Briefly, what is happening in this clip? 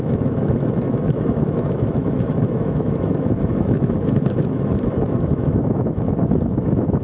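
Steady wind buffeting and road rumble on the microphone of an action camera mounted on a road bike riding at about 30 km/h. A few sharp knocks break through.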